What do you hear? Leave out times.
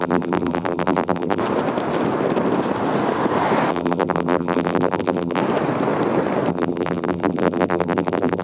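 Florida East Coast Railway freight train's cars rolling across a railroad trestle bridge, a steady rumble of wheels on rail mixed with wind on the microphone.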